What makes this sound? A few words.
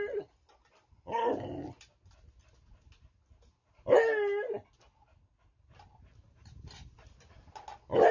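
dog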